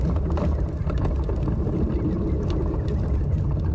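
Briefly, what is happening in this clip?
1996 Ford F-150 pickup driving slowly over a bumpy snow-covered track, heard from inside the cab: a steady low engine and drivetrain rumble with scattered short knocks and rattles.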